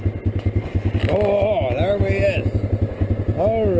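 ATV engine running while riding, a steady rapid low putter, with a man's voice hollering twice over it: about a second in and again near the end.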